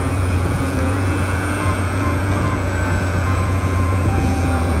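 Liebherr 984 hydraulic mining excavator's diesel engine running under load in a steady low drone while it loads rock into a dump truck.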